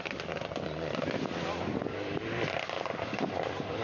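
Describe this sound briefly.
Rally car engine revving up and down hard as the car slides through a wet gravel turn, with spray and gravel noise under it.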